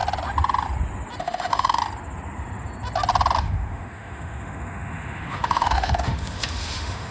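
Sandhill cranes calling across a field: a string of about six rolling, rattling calls, some sliding slightly down in pitch.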